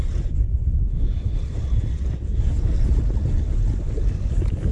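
Wind buffeting the microphone: a steady, loud low rumble with a thin hiss above it.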